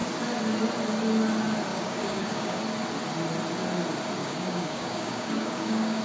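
Steady rushing noise of a glass-melting furnace running with its door open, its burner and blowers going.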